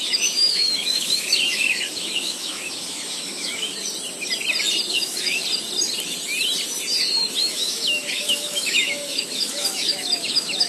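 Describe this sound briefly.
Several birds chirping and singing in quick, overlapping trills and calls, with a thin steady high tone underneath.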